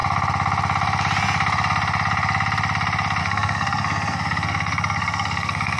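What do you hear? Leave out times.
Walk-behind hand tractor's small engine running steadily under load while it plows soil, growing fainter as the machine works away across the field.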